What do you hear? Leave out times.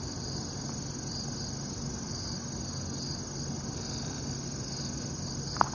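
A steady, faint, high-pitched chorus of crickets chirring, with a few short clicks scattered through it.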